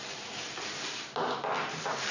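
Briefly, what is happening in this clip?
Plastic packaging crinkling and rustling as it is handled, with a few sharp clicks and knocks.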